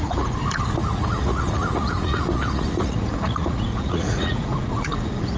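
Small paddy-field frogs (khiat) calling in many quick, short chirps, mixed with scattered crisp clicks and crunches of someone dipping and eating raw vegetables.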